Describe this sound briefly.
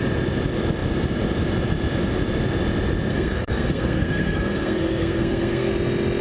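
Honda VFR 800's V4 engine running steadily under way at road speed, mixed with a constant rush of wind and road noise.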